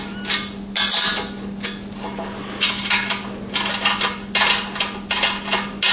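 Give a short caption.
Steel caster wheels, bolts and nuts clinking and clanking against the shop crane's steel frame as they are handled and fitted, in many short scattered clicks.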